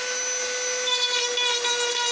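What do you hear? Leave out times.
High-speed rotary carving tool running with a steady high-pitched whine as it cuts into wood.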